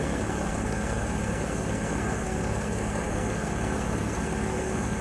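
Steady mechanical hum of a Mercedes GL X164 idling with its Airmatic air-suspension compressor running, refilling an air system that had been emptied so as to raise the car to normal ride height.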